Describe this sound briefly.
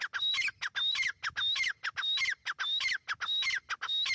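Gray francolin calling.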